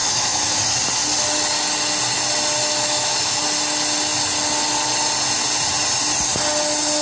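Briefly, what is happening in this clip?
Mini 6090 CNC router spindle running at high speed with a steady high-pitched whine as the cutter engraves a sheet, under a lower tone that keeps starting and stopping.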